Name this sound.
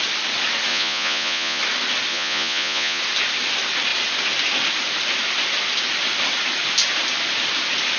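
rain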